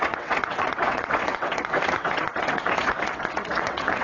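A group of people applauding: many hands clapping steadily and densely throughout.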